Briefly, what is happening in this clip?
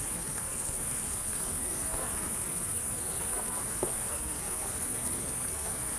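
Steady insect chorus with crickets, a continuous high-pitched buzz that holds the same level throughout.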